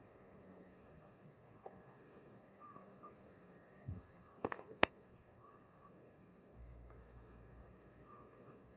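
Steady, high-pitched insect chorus in the vegetation around the water, holding unbroken throughout. A single sharp click sounds about five seconds in.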